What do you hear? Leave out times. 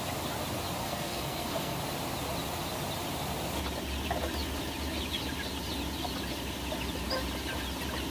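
A flock of young chickens clucking and peeping.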